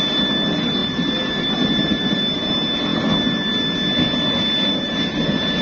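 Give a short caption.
Steady rushing noise of a gas torch lance burning inside a brake-drum sand mould to dry its coating, with a faint high steady whine.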